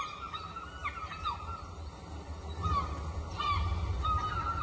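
Seabird cries played through the theatre's sound system as part of the performance soundtrack: a dozen or so short, mostly falling calls, with a lull about two seconds in, over a low steady rumble.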